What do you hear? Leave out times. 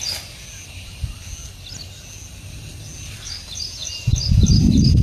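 A small bird chirping in a fast, even series of high chirps, in two stretches, over a faint outdoor background.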